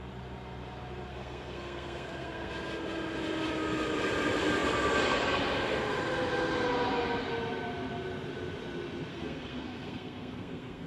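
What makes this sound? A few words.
electric train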